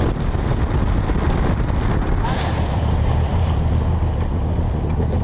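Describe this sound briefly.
Bass boat running across the lake under outboard power: a loud engine rumble mixed with rushing wind buffeting the microphone.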